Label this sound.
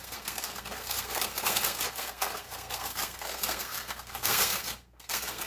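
parchment paper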